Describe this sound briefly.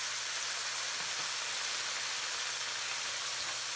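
Chopped onion frying in a nonstick pan, stirred with a spatula.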